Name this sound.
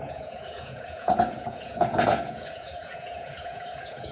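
frying pan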